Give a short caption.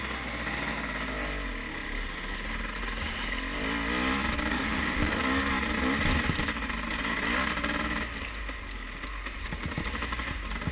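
Dirt bike engine running as the bike rides a rough trail, its revs rising and falling, with knocks and clatter from the bumps.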